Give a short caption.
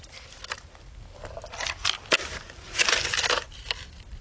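Snow crunching and scraping in short uneven spells as a person kneels and shifts beside a hole in the ice, with a few sharp clicks from handling the tip-up and line.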